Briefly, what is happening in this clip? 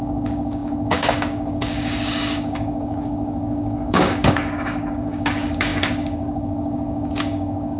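Plastic clicks, taps and scrapes as a Nissan Frontier instrument cluster is taken apart by hand with a small screwdriver, its lens and housing clips being worked loose.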